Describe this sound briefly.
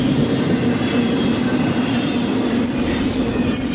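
Intermodal freight train's trailer and double-stack container cars rolling past steadily, steel wheels on rail, with short, repeated bouts of high-pitched wheel squeal.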